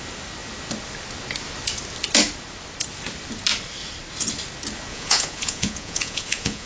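Scattered light clicks and taps of a WSI die-cast Hitachi Zaxis 870 model excavator being handled on a wooden tabletop, its removable counterweight and boom being worked, with one sharper knock about two and a half seconds in.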